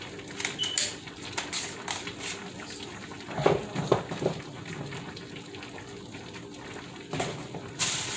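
Kitchen handling noises: plastic seasoning shakers clicking and knocking on the counter, and a wall cabinet door being opened with a few thuds about three and a half seconds in. A brief hiss comes near the end, and a steady low hum runs underneath.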